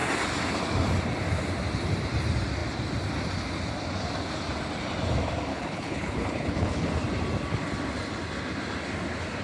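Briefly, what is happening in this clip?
Freight train of autorack cars rolling past with a steady rumble and clickety-clack of wheels on rail joints.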